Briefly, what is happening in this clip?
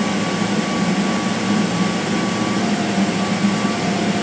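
Steady cabin noise inside a Boeing 777-300ER taxiing: a low hum from its GE90 engines at low thrust and the air-conditioning hiss, with a faint steady whine over it.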